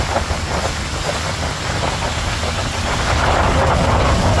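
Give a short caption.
Strong wind buffeting the microphone on a boat at sea, with waves splashing against the hull.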